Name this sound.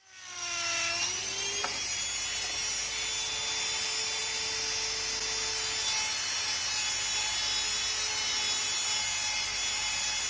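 rotary tool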